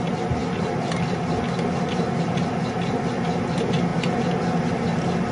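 Tool-room lathe running slowly with a clamp knurler clamped onto the spinning workpiece, rolling a diamond knurl: a steady motor hum with faint light ticking from the knurling wheels.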